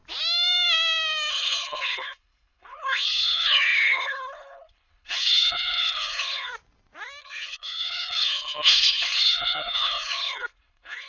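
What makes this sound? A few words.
cat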